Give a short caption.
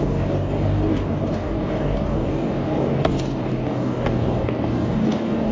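A car driving: a steady engine hum and road rumble whose pitch shifts slightly now and then, with a few faint rattles.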